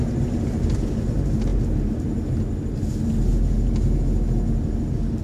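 Steady low engine and road rumble inside the cabin of a moving car, with a faint constant hum.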